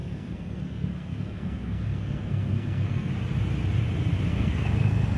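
Motor scooter engine approaching on the road, a steady low hum that grows louder as it nears.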